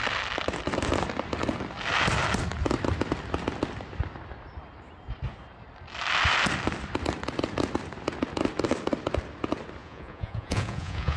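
Aerial fireworks display: sharp shell bangs with rushes of dense crackling, about a second long each, coming several times.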